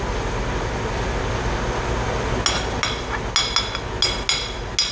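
Metal spoon clinking against the dishes while serving instant rice: about seven sharp, ringing clinks, starting about halfway through.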